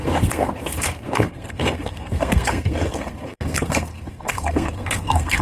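Close-miked chewing of grilled pork intestine skewers, with wet mouth smacks and irregular sharp clicks and crunches.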